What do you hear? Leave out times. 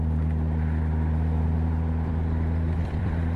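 Kawasaki ZX-10R's inline-four engine running at steady low revs, held back for engine break-in, a constant drone over wind rush.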